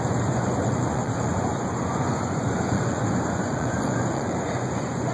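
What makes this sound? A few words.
animal call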